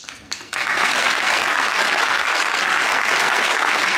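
Audience applauding: a few scattered claps, then full, steady applause from just under a second in.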